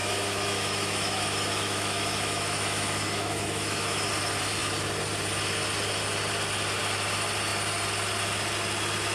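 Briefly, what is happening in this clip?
Diesel engine of a ten-wheel dump truck loaded with tens of tons of coal, running with a steady low hum as it pulls up a steep hairpin climb.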